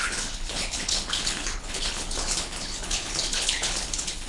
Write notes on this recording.
This was recorded in so called Russian cave. Recorded with MixPre II and LOM Uši Pro, AB Stereo Mic Technique, 50cm apart. History: RUSSIAN CAVE, There is a multitude of natural karst caves in the area of the Kras. During the time of the Isonzo Front, several of them were arranged by the caving-and-construction detachment of the Corps VII of the Austro-Hungarian Army to serve military purposes. One of the caves that was initially used for ammunition storage was subsequently called the Russian Cave, because later on, the Russian POWs were lodged in it. They had to live there in unbearable conditions. According to the estimation of historians, about 40,000 Russian POWs, captured on the Eastern Front, were present during the First World War on the territory of present-day Slovenia. About 15,000-20,000 of them were confined on the broader area of the Kras.